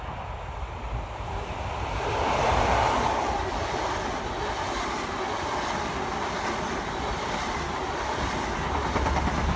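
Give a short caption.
Green GWR HST (InterCity 125) passing through at speed.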